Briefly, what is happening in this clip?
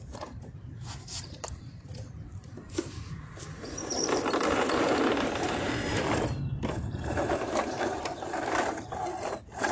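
Toy garbage trucks being worked: plastic parts and mechanisms clicking and ratcheting.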